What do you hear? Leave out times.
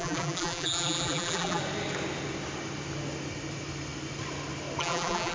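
Table tennis ball knocking off bats and table during a rally.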